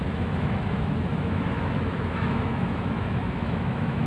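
Steady outdoor background noise: a low, fluctuating rumble under an even hiss, with no distinct event standing out.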